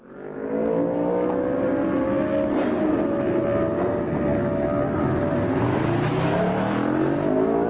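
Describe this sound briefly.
Road-racing motorcycle engines revving and passing at speed, their pitch rising and falling repeatedly through gear changes.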